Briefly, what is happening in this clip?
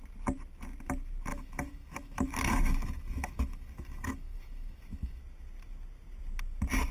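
Wind and handling noise on a GoPro's microphone as its wearer walks: a steady low rumble.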